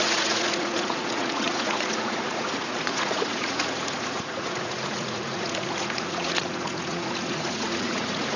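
1987 Force 35 HP outboard motor running steadily as the pontoon boat moves along, with a constant rush of water and wind over it. The lowest part of the engine note drops away about a second before the end.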